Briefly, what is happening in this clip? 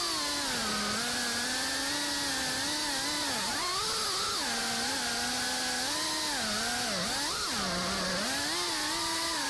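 GEPRC CineLog35 FPV cinewhoop's brushless motors and ducted propellers, heard from the drone's own camera, whining steadily with the pitch rising and falling as the throttle is pushed and eased through fast turns.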